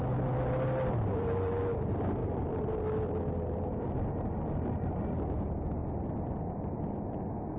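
Motorcycle engine running while riding, heard from on the bike, with wind rushing over the microphone; the engine note steps down a little about half a second in.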